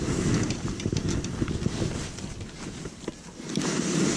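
Wind and jacket rustle on a chest-worn camera's microphone, with scattered small clicks and knocks from fishing rods and reels being handled in a small boat. The noise dips briefly and comes back louder near the end.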